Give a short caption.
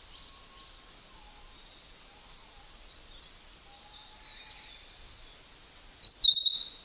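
Woodland birdsong: small birds chirping and trilling high up, with faint, low, wavering flute-like whistles underneath, the call of a white-bellied green pigeon.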